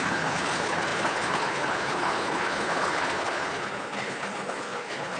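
O gauge tinplate model train, an electric locomotive with coaches, running on three-rail metal track: a steady noise of wheels on the rails and the motor that drops off about three and a half seconds in as the train passes by.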